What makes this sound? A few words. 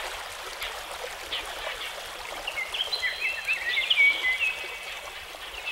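bird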